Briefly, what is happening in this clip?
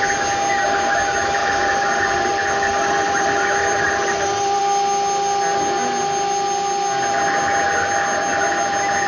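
A 4-axis, four-spindle CNC router's spindles running with a steady high whine while the bits carve wood.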